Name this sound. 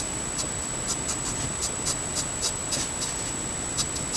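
marker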